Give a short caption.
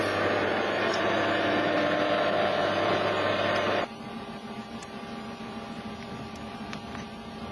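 Electric motor of a motorized projection screen running with a steady hum.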